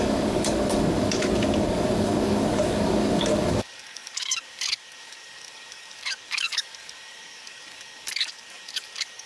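Scattered small clicks and short scrapes of a hand tool turning the screws of a Prusa i3 MK3 3D printer's heatbed, tightening them down onto nylock nuts. A steady background hum drops away suddenly about four seconds in.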